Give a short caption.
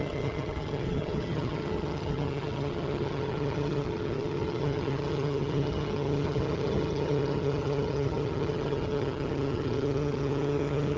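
Steady drone of a boat's diesel engine, a constant hum with overtones, with wind gusting on the microphone.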